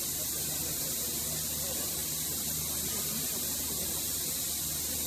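Steady machinery hum under a loud, even high hiss, with faint voices in the background.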